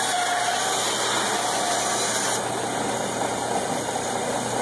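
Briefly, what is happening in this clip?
Band saw running and cutting through a thick wooden board: a steady loud whir and rasp of the blade, its tone wavering as the wood is fed.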